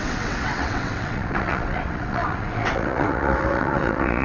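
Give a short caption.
Subway train running at speed through an underground tunnel, heard from inside the front car: a steady, loud rumble of wheels on rail and running gear, with light rail clicks.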